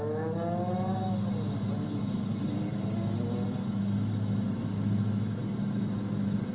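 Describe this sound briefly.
Steady low engine hum.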